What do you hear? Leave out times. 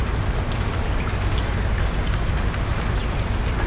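Steady rain falling on a concrete rooftop floor and walls, with many fine ticks of drops splashing into shallow puddles.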